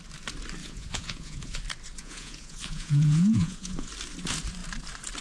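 Scattered crackles and rustles of dry leaf litter and twigs, irregular and light, as wild mushrooms are picked. About halfway through, a short low vocal hum rises and falls once.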